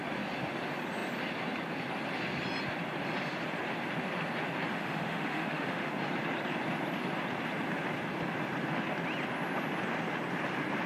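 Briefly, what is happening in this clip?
Long freight train running along the valley floor far below, heard as a steady distant rattle and clatter of its wheels and wagons.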